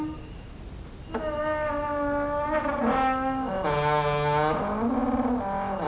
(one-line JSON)
{"title": "Mladinska, Maribor, Slovenia - late night creaky lullaby for cricket/9", "date": "2012-08-15 23:55:00", "description": "cricket outside, exercising creaking with wooden doors inside", "latitude": "46.56", "longitude": "15.65", "altitude": "285", "timezone": "Europe/Ljubljana"}